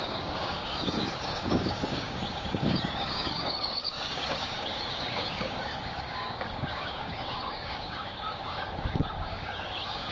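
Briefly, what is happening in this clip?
A pack of electric RC racing trucks running on a dirt track: motor and gear whines rising and falling as the drivers go on and off the throttle, with sharp knocks from trucks landing jumps and striking the track.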